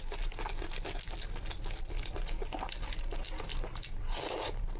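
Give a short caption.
Close-miked eating: crisp crunching bites into cheese-coated fried chicken and steady chewing, with a few slurps of sticky spicy instant noodles.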